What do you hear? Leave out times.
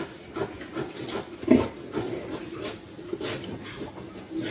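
Pigs in a pen: soft, irregular grunting and scratchy rustling.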